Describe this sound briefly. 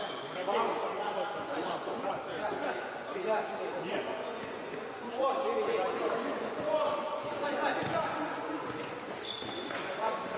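Live sound of a futsal game in an echoing sports hall: players' shouts and calls mixed with sharp kicks and bounces of the ball on the hard floor.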